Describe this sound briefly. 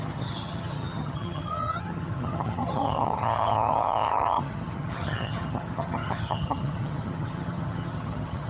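Backyard chickens calling.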